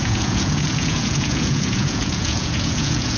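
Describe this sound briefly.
Heavy rain falling steadily on wet pavement, a dense hiss with many fine drop patters.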